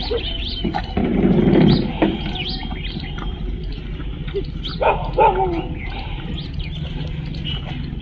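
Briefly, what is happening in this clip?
Small birds chirping and calling, scattered short chirps throughout.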